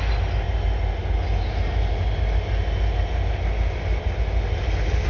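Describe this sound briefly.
Freight train of tank cars and covered hoppers rolling slowly past, with a steady low rumble of wheels on rail.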